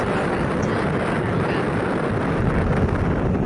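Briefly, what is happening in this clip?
Steady wind buffeting the microphone of a moving motorcycle, with the motorcycle's engine running underneath.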